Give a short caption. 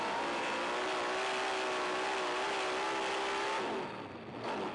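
Superstock speedway car's V8 engine heard from inside the cockpit, held at high revs down the straights.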